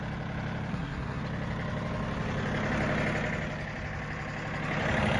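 John Deere 870 compact tractor's three-cylinder diesel engine running steadily while its hydraulics work the rear three-point hitch. The engine sound swells briefly about two and a half seconds in and again near the end.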